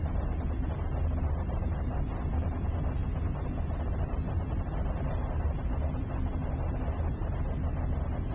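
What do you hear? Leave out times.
Steady low rumble of tyres on the road heard inside a car's cabin as the car freewheels, with no engine power.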